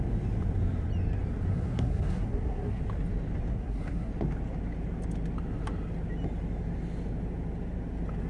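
Steady low rumble of a car heard from inside the cabin, with faint, scattered calls from a large flock of gulls outside.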